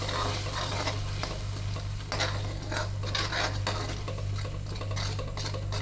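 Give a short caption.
A steel spoon stirring and scraping tomato paste into frying onion masala in a metal kadai, in repeated scraping strokes over a light sizzle, as the masala is roasted (bhuna). A steady low hum runs underneath.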